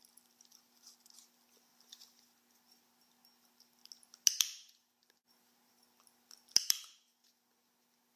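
A dog-training clicker pressed twice, a couple of seconds apart, each press a sharp double click marking the Italian greyhound puppy taking the plastic pill bottle in its mouth. Fainter small ticks come from the dog's mouth on the bottle, and a low steady hum runs underneath.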